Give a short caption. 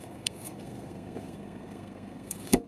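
Handling noises on a Mitsubishi Pajero's interior and doors.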